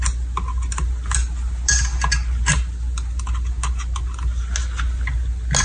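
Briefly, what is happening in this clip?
Metal parts of a disassembled pressure washer pump being handled: scattered clinks and knocks of the aluminium housing and internal parts against each other and the bench.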